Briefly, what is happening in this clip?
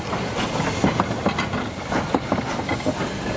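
Robert Stephenson and Hawthorns 0-4-0 saddle tank locomotive moving slowly with wagons, steam hissing from around its cylinders. Irregular clicks and clanks from the wheels and wagons on the track run through it.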